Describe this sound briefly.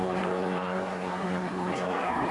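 An aircraft engine droning steadily, one unchanging pitched hum.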